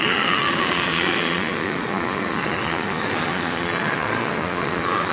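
Go-karts running round an indoor track: a steady whir of motors and tyres, with a higher whine loudest in the first couple of seconds.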